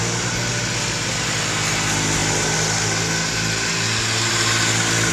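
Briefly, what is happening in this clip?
Several snowmobiles riding by, their engines running steadily.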